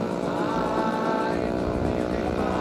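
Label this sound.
scooter engine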